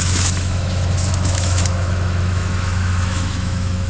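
A steel shovel blade jabbed into root-laced red clay, crunching and scraping in two short bursts in the first two seconds. Under it runs the steady low drone of idling heavy-equipment diesel engines.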